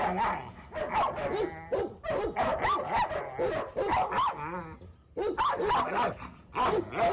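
A frightened pit bull barking loudly and repeatedly, in quick runs with a short pause about two-thirds of the way through. It is fear-driven defensive aggression at a person reaching in to handle it.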